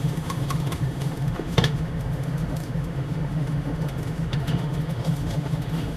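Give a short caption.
Beaten egg sizzling in a rectangular tamagoyaki pan over a gas burner, over a steady low hum. A few sharp knocks of the metal pan and chopsticks break in.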